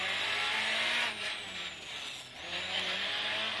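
Rally car engine and road noise heard from inside the cabin. The revs drop as the car slows for a tight right-hand bend, with the quietest point about two and a half seconds in, then pick up again toward the end.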